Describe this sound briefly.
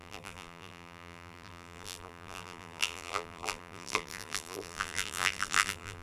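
Packaging being handled with scattered clicks and taps.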